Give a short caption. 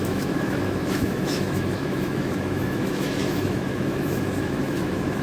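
Steady low mechanical hum with a thin high tone running through it, and a few faint clicks.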